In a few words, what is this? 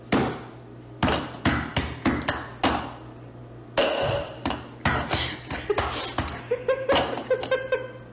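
hand slaps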